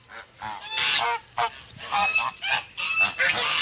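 A flock of white domestic geese honking, with many short calls overlapping one another from about half a second in.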